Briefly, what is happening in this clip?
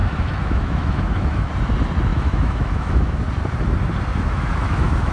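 Norfolk Southern diesel locomotives leading a double-stack intermodal train past at a distance: a steady rumble of engines and rolling cars, with wind buffeting the microphone.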